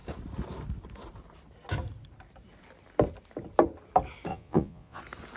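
A string of sharp wooden knocks as a cart's shaft is handled and set down on wooden deck boards, irregularly spaced and mostly in the second half.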